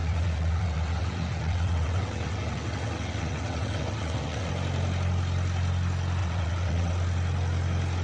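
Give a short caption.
XY-3 hydraulic core drilling rig running steadily with a strong low drone.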